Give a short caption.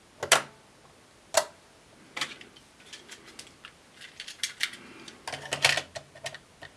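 Short plastic clicks and snaps from a Grundig Stenorette 2600 dictation machine's cassette lid and keys as a Steno-Cassette is loaded and the controls are pressed.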